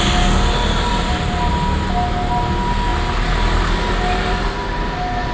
walking in the Street, Traffic sound
Hsinchu City, Taiwan, 6 April 2017